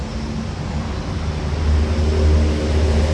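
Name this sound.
vehicle engine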